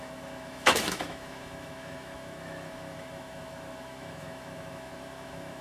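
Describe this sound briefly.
Light clicks and taps from handling clear vinyl water tubing and its fittings.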